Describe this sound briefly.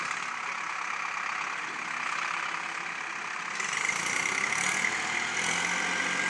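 Tractor diesel engines working hard under load as a four-wheel-drive Zetor strains to tow a bogged-down Ursus tractor and trailer out of mud.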